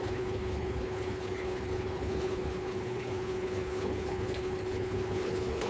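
A steady hum with a constant pitched drone over a low rumble, and one sharp click a little after five and a half seconds in.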